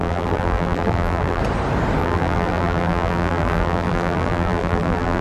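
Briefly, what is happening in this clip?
Steady wind noise outdoors, an even hiss with low rumble and no distinct events.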